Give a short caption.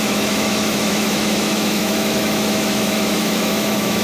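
Log loader's engine running steadily at constant speed, with a strong steady hum under the noise of the machinery.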